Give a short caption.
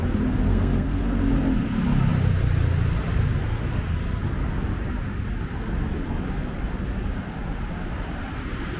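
City street traffic: cars and other motor vehicles running past in a steady rumble.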